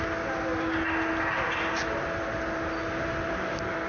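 A steady machine hum, with a few short rushes of noise about a second in and a sharp click near the end.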